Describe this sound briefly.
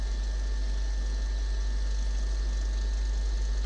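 Car alternator converted to a delta-wound permanent-magnet brushless motor, spinning at high speed of around 4,500–4,700 rpm with a loud, steady hum and some vibration from imbalance.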